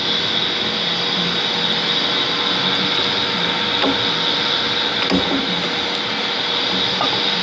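Three light metal clicks, the sharpest about five seconds in, as a milling machine's vise and table crank are handled, over a steady machine-like hum.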